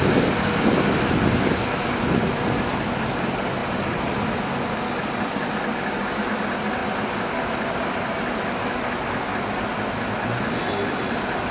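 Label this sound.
street traffic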